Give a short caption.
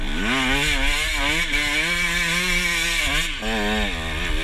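Enduro dirt bike engine revving hard under load on a steep hill climb, the revs rising and falling as the rear wheel hunts for grip.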